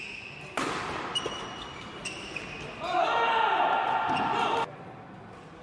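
Badminton doubles play in an echoing sports hall: short squeaks of court shoes on the floor, a sharp shuttlecock hit about half a second in, then a loud shout lasting nearly two seconds as the point is won.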